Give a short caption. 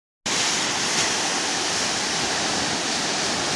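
Surf breaking on a rocky shore, a steady loud rush with wind on the microphone.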